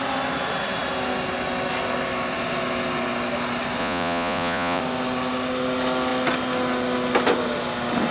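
Twin turbine engines of a radio-controlled A-10 Warthog scale jet running with a steady high-pitched whine as the model taxis.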